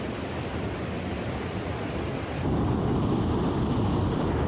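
Creek water rushing over a cascade of rock ledges, a steady loud rush. A little past halfway it switches abruptly to a louder, deeper rush.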